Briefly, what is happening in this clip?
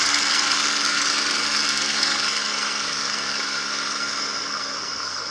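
P-51 Mustang's V-12 engine heard from inside the cockpit, throttled back for landing.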